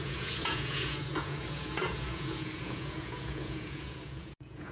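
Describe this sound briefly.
Beef pieces sizzling as they are browned with fried onions in an aluminium pressure cooker pot, stirred with a wooden spatula that scrapes and knocks against the pot a few times.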